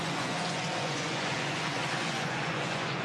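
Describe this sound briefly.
A pack of stock cars racing around an oval track, many engines running at once in a loud, steady mix.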